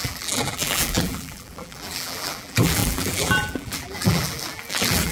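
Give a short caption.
Metal shovels scraping and striking packed earth and stones while an earthen roof is broken up, with clods and loose dirt falling through into the room below. Irregular scrapes, knocks and clinks follow one another throughout.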